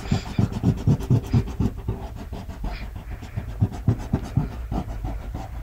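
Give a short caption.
Eraser rubbing back and forth on drawing paper, erasing pencil lines.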